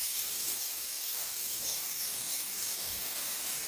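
Circular saw ripping a trim strip off a sheet of plywood along a clamped straight-edge guide: a steady, high, rushing noise that starts abruptly and holds at an even level.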